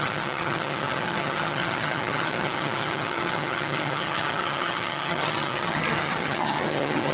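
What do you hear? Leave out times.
Rotor aluminium die-casting machine running with a steady mechanical hum and a held tone, with a few short pneumatic air hisses and clicks as its cylinders cycle.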